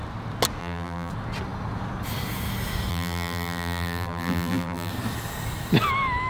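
Aerosol can spraying fuel into a PVC combustion potato cannon's chamber: one long, steady hiss of about three and a half seconds, starting about one and a half seconds in. It is a big charge of spray, meant to give a big explosion.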